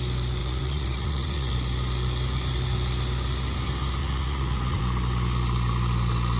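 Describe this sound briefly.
Kubota M6040 SU tractor's four-cylinder diesel engine running steadily under load while it pulls a rotary tiller through flooded paddy mud.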